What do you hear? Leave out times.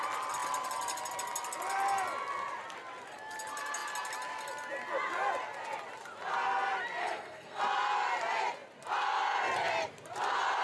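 Crowd noise from a stadium.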